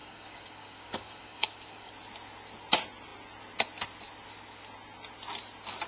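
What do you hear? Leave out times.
Light, scattered clicks and taps from the thin metal frame and bracing of an LCD panel being handled and pried at during disassembly, about ten in all and irregular.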